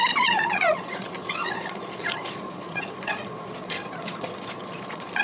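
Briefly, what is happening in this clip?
People's voices at a dinner table, short high exclamations and snatches of talk with pauses between them, over a faint steady tone in the hall.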